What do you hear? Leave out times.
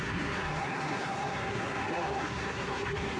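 A 5 hp capacitor-less single-phase induction motor running steadily just after being switched on at its starter: a continuous even hum with steady whine tones.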